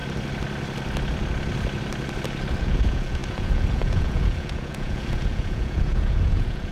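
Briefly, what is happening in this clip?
Tractor engine running steadily, with strong wind buffeting the microphone.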